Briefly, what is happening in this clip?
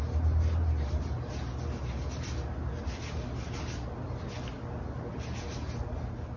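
Small foam roller spreading wet primer over a wooden rudder, a faint soft swishing repeated stroke after stroke.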